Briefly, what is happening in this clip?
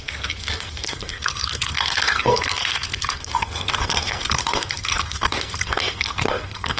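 Siberian husky eating raw meat from a stainless-steel bowl.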